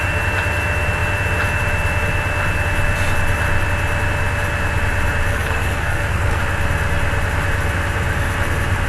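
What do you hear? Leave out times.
Steady background hum and hiss.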